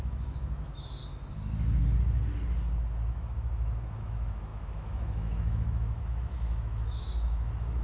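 A songbird sings the same short phrase twice, a few high notes ending in a quick trill, about half a second in and again near the end. Under it runs a steady low rumble.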